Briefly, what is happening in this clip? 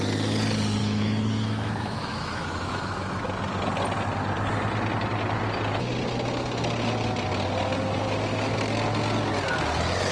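Tracked FV432 armoured personnel carrier running on the move: a steady engine drone with clattering steel tracks and thin squeals from the running gear.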